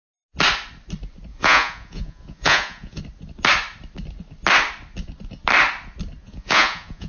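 Sharp clap-like percussive hits, one a second, seven in all, each fading quickly with faint small clicks between them.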